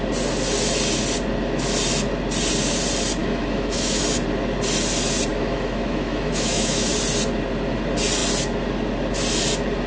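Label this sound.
airbrush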